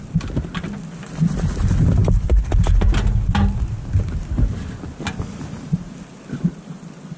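Petromax Loki 2 metal tent stove being handled and fitted together: scattered sharp metal clinks and knocks over dull thumps and rustling, busiest in the middle and thinning out near the end.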